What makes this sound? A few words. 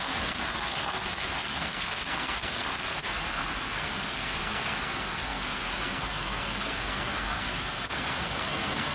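water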